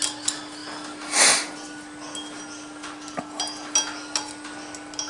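Light metallic clicks of circlip pliers and a steel snap ring as the ring is worked onto a pivot shaft toward its groove, about seven sharp ticks spread out, over a steady low hum. A short, louder rush of noise comes about one and a half seconds in.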